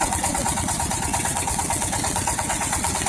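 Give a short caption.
Walking tractor's single-cylinder diesel engine idling steadily, with an even, rapid chugging beat.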